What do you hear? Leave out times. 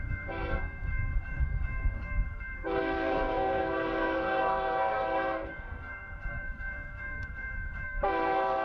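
Freight train cars rolling past close by.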